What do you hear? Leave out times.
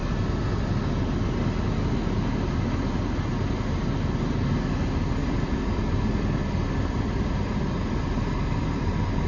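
Tour helicopter in flight heard from inside the cabin: a loud, steady drone of engine and rotor with a steady hum running through it.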